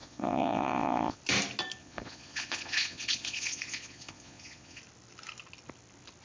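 A hen's egg cracked with one sharp crack about 1.3 s in. Soft clicks of shell and crinkling of a plastic zip-top bag follow while the egg is pulled open and runs into the bag, fading away. Before the crack there is a brief wordless vocal sound.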